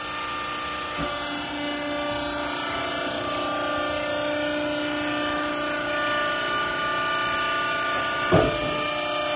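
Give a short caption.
Electric hydraulic power unit of a vertical clothes baler running with a steady, even hum. Three sharp knocks cut through it.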